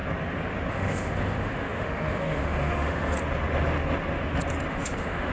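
Antonov An-225's six D-18T turbofan engines running during its takeoff roll: a loud, steady jet rumble, deepest in the low end.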